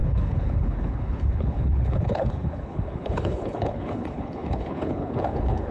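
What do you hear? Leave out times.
Garden-railway model locomotive and mail van running past on outdoor track.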